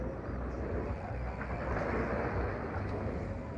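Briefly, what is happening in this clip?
Mountain bike rolling over a dirt trail: wind rumbles on the microphone over tyre noise.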